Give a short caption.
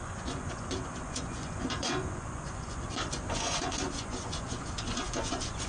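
A few small metallic clicks and taps as hex nuts are handled and started by hand onto bolts through a steel license plate on a mower, over a steady low rumble.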